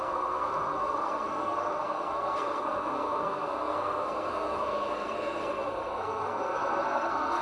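Radio-controlled scale model trucks running, a steady whirring that gets a little louder and higher near the end.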